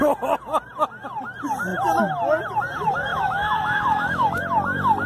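Several emergency-vehicle sirens sounding at once in a fast up-and-down yelp, overlapping out of step. From about three and a half seconds in, a heavy vehicle's engine hum joins underneath.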